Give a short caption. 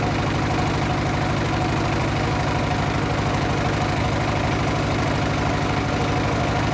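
Single-cylinder diesel engine running steadily, belt-driving the circular blade of a homemade sawmill.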